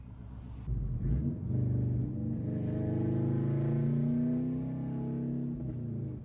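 Subaru WRX's turbocharged flat-four running loud through a 4-inch axle-back exhaust. It idles low, then revs up about half a second in as the car pulls away, climbing in pitch for a few seconds before holding and dropping back near the end.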